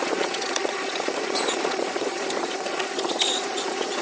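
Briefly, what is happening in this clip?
A steady electrical hum under the rustling and scraping of cardboard pieces being handled and slid across a desk, with a few light clicks and taps.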